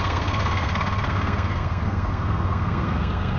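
Auto-rickshaw's engine running steadily while the rickshaw drives, heard from inside its open passenger cabin as a loud, even low rumble.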